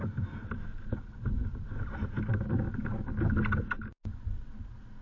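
Wind buffeting a kayak-mounted GoPro microphone, with water sloshing against the kayak's plastic hull and scattered knocks from the paddler moving and handling gear. The sound cuts out for a moment about four seconds in.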